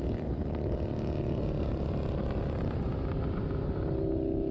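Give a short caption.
Kawasaki ZRX inline-four motorcycle engine running at road speed under heavy wind rush.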